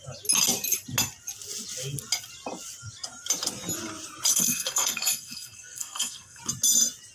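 Metal hand tools clinking and knocking against the steel rim of a tractor wheel as the tyre is worked by hand: a handful of sharp, irregular metallic strikes.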